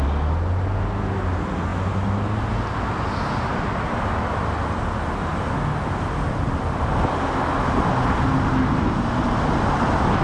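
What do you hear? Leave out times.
Road traffic on a busy street: cars passing one after another, their tyre hiss swelling and fading several times over a steady low rumble.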